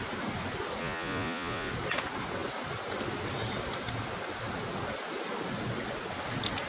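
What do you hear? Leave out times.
Snail shells clicking and knocking as they are handled and picked at with a twig: a few scattered sharp clicks.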